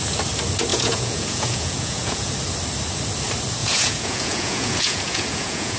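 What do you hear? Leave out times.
Bamboo slats and poles clacking and knocking as they are handled and cut with a knife, a dozen or so sharp knocks at irregular intervals.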